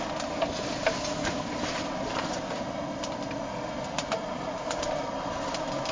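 A handheld gas torch hissing steadily into a wood stove to light the kindling, with sharp crackles from the wood as it catches.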